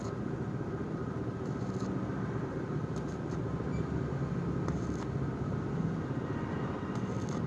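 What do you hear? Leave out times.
Stick (arc) welding a stainless steel pipe joint with a stainless electrode: the arc crackles and sizzles steadily, with scattered sharp pops.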